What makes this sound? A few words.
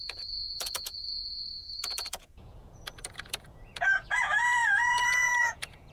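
rooster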